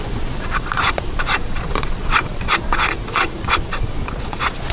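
A quick run of short scrapes and clicks, several a second and densest through the middle, as an ice-glazed front door and its lock are worked on to open it.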